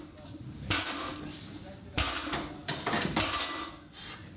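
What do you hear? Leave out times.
Weight plates on a loaded trap bar clanking and ringing metallically as the bar is lifted and set down.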